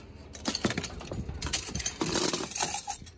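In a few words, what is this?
scrap metal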